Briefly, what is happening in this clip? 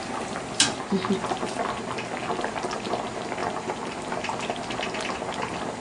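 Thick fish soup simmering in a wide pan.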